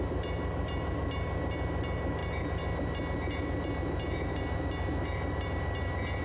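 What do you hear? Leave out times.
EMD GP40-2 diesel locomotive, its turbocharged 16-cylinder two-stroke prime mover running loud as it comes close.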